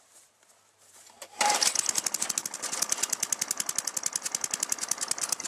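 A Craftsman lawn mower's 3.5 horsepower Tecumseh engine catches about one and a half seconds in and runs. This is the best it will run; the owner puts it down to dirt in the carburetor bowl after the mower sat outside all summer.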